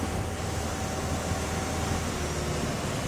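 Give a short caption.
Ferry's engine running steadily under way, with water rushing along the hull and wind on the microphone.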